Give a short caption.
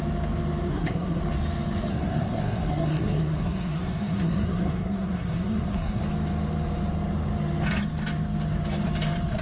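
Cat 305.5E mini excavator working while it digs: the diesel engine runs steadily under load with a hydraulic whine that rises and falls as the boom and bucket move.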